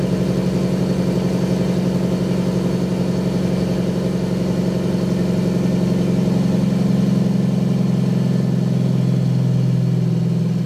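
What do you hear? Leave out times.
Peterbilt 379 semi truck's Caterpillar diesel engine running steadily under way.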